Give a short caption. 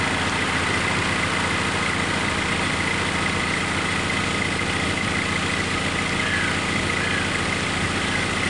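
Car engine idling steadily while waiting at a closed level crossing, with a thin steady high-pitched tone alongside.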